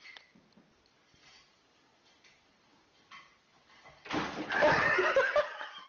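A cat's clattering fall from a wooden chair onto a tiled floor, followed at once by loud laughter from the people watching, which cuts off suddenly.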